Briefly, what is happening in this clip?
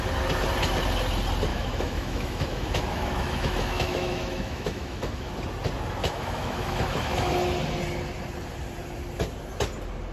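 Two coupled Class 185 diesel multiple units running close past, their underfloor diesel engines humming steadily with wheel clicks over the rail joints.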